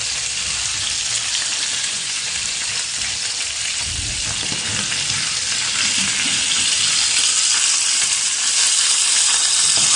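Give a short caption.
Fish steaks pan-frying in oil, a steady sizzle.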